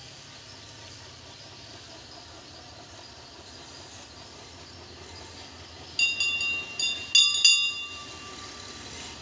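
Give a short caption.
Approaching Indian Railways WDG-3A diesel locomotive, an ALCO 16-cylinder engine, hauling its train. A low engine rumble builds steadily louder as it nears.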